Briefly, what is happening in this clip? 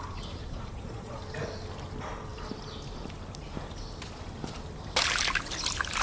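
Water from a garden hose trickling and splashing into a plastic bowl as meat is rinsed.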